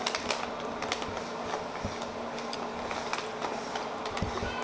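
Close-up eating sounds: hands tearing apart browned chicken pieces and chewing, heard as a run of small crackles and clicks.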